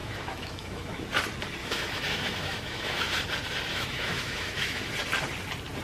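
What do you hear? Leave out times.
Close-miked biting and chewing of a cheeseburger and other fast food.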